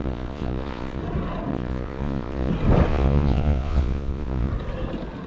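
Wind buffeting the microphone, with sea water washing around a kayak; a steady noisy rumble that swells slightly in the middle.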